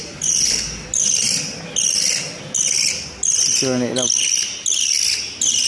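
African lovebird chick making repeated high-pitched begging calls, about one and a half a second, each call falling in pitch. A brief low human voice sounds once about four seconds in.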